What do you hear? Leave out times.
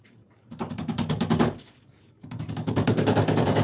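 Power drill in hammer mode boring into the wall in three bursts, a rapid, even rattle of impacts over the motor's hum.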